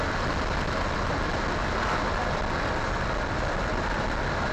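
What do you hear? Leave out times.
Steady cabin noise of a moving car picked up by a dash camera's microphone.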